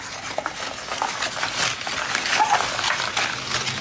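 Pleated paper crinkling and rustling under the hands as a folded paper ring is pressed flat on a table: a run of small crackles and rustles, with one short squeak a little past halfway.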